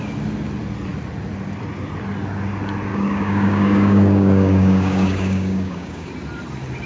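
Road traffic: a car drives past with its engine hum, loudest about four seconds in and dropping in pitch as it goes by, with a motorcycle passing at the start.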